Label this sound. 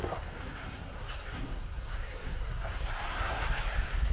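waves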